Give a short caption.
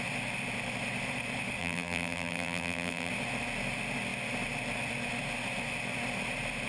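Single-engine propeller plane's engine and propeller droning steadily in cruise flight, with rushing airflow, heard from a camera mounted on the outside of the aircraft.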